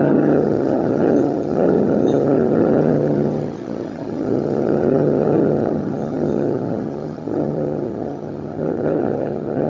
Nemeiksciai, Lithuania, wind in a tube
small microphones in a horizontal hollow tube
4 February 2018